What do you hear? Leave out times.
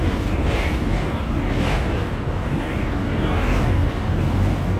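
Inside an R46 subway car in motion: a steady low rumble of wheels on rail and the running car.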